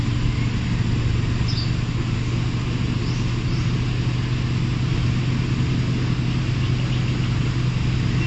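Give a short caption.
Steady low hum of a car engine idling, with a few faint bird chirps.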